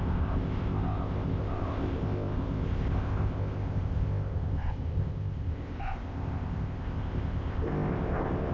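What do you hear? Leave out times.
Airflow of paraglider flight buffeting the microphone.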